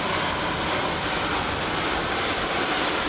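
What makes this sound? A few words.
tractor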